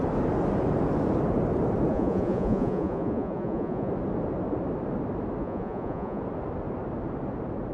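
Steady low rushing of wind, with no tune or rhythm; its high end drops away about three seconds in and it slowly fades.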